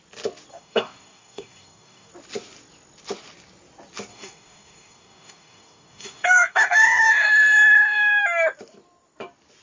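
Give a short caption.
Leafy greens being cut on a curved sickle-style blade over a metal bowl.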